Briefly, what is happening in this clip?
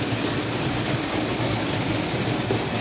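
Märklin H0 model of a BR 23 steam locomotive running along the layout track and pulling its wagons. Its electric motor makes a steady hum, mixed with the rolling noise of wheels on the rails.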